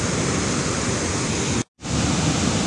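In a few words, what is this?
ambient noise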